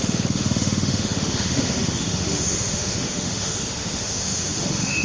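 An engine runs steadily, a low pulsing drone. A brief high tone sounds near the end.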